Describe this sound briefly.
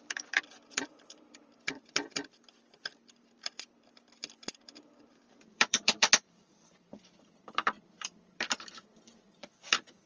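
Chisel chopping and paring a mortise in oak.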